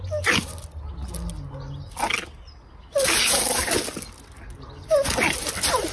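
Dog sounds: a few short, high whimpers and yips mixed with rough, noisy bursts. The longest and loudest burst comes about halfway through and lasts about a second.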